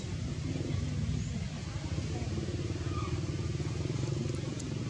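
A motor engine running steadily as a low drone.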